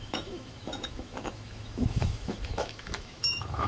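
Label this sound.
hand tools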